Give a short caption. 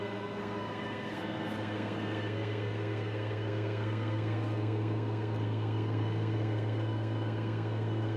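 IH 3788 2+2 tractor's turbocharged six-cylinder diesel running steadily under load as it pulls a chisel plow, heard from inside the cab.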